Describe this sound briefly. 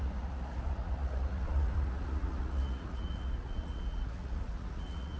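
Low, steady outdoor rumble, like distant road traffic.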